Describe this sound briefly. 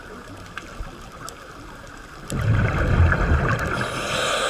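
Underwater ambience on a scuba dive: a low, steady watery hiss with faint scattered clicks.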